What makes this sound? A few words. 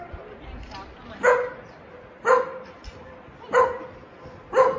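dog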